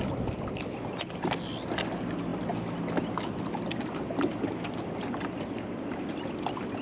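Water lapping against a small fishing boat's hull with a faint steady hum and light wind on the microphone. Scattered light clicks of rod-and-reel handling come through, with one sharper click a little over a second in.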